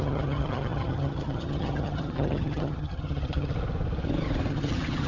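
Motorcycle engine running as the rider travels along a dirt track, with a steady low drone; about four and a half seconds in, the engine note climbs slightly as it picks up revs.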